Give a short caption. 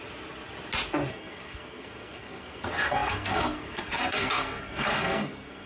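Metal clicks and clatter at a stainless-steel wood stove.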